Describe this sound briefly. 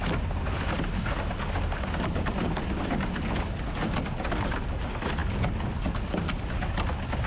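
Wind buffeting the onboard camera's microphone in a steady heavy rumble, with water rushing and splashing along the sailing catamaran's hull in a crackling hiss.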